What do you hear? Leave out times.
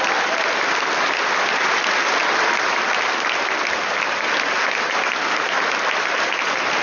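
Audience and choir applauding.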